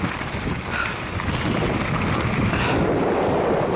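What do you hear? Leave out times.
Wind rushing over the microphone of a camera riding a fast mountain-bike descent, with the rattle and jolts of tyres over rough dirt and stones.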